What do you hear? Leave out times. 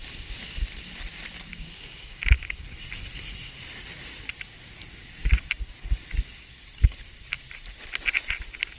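Snowboard sliding down a groomed slope: a steady hiss and scrape of the board on the snow that grows louder as speed builds.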